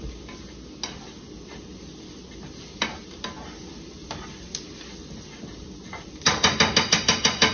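Sliced vegetables sizzling in a frying pan as a utensil stirs them, with a few scattered clicks of the utensil on the pan. Near the end comes a quick run of about a dozen taps of the utensil against the pan, roughly eight a second.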